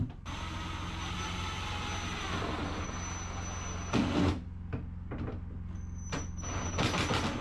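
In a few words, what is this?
power tools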